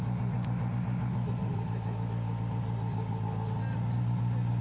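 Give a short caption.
Skoda Fabia R5 rally car's turbocharged 1.6-litre four-cylinder engine running steadily with the car standing still, a deep even note with no revving.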